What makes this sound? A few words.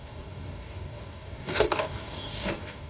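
metal square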